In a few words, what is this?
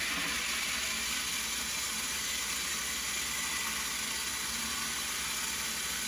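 bead milling machine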